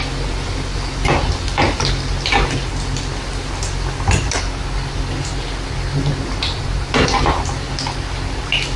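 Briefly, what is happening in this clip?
A metal fork and spoon clinking and scraping irregularly against a frying pan while turning dough sticks in hot oil.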